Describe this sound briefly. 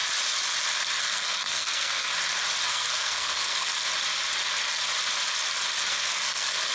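Masala-coated nethili (anchovies) deep-frying in hot oil in a wok.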